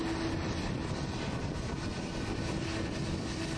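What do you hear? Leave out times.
Rolls-Royce Trent XWB turbofans of an Airbus A350-900 running at low taxi thrust: a steady jet whine over a broad rush.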